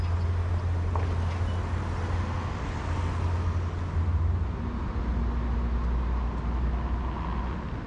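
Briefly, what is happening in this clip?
City street traffic.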